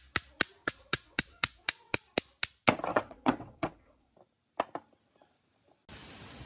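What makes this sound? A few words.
hammer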